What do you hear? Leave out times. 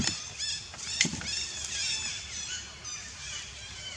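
Many high-pitched animal chirps and squeals overlapping in a busy chorus, with a few sharp clicks.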